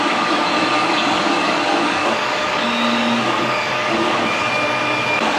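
Ender 3 Pro 3D printer running: a steady fan hiss with short whining tones from the stepper motors that change pitch from move to move as the print head travels.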